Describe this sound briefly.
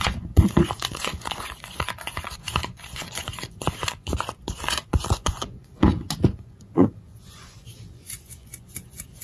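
A plastic spoon stirs and folds sticky toothpaste-and-salt slime in a glass bowl, giving a dense run of wet clicks and crackles.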